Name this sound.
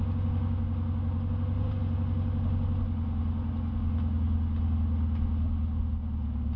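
car exhaust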